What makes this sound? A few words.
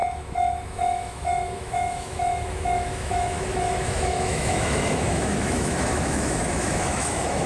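level crossing bell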